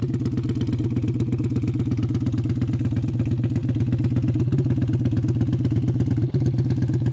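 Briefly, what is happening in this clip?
Cuervo 930 sand drag racer's engine idling after startup.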